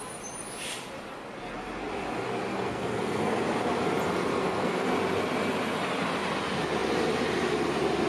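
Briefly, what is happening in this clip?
A diesel city transit bus passing close by.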